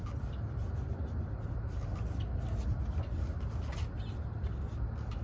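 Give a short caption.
Detail brush scrubbing degreaser-coated engine parts: faint scratching, rubbing and light taps, heard over a steady low rumble.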